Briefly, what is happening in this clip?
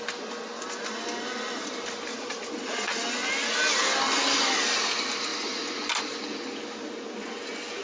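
Scattered light metallic clicks and clinks of parts being handled over the engine.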